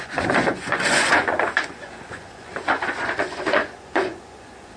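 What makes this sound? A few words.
clicks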